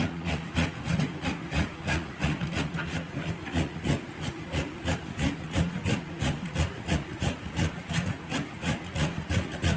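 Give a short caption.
A carrot being grated by hand on a flat stainless-steel grater pressed against a wooden cutting board.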